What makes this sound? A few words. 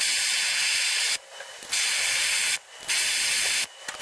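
gas torch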